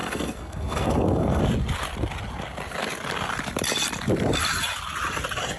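Figure skate blades on natural outdoor ice: edges scraping and carving, with crunchy, gritty pushes that swell and fade a few times.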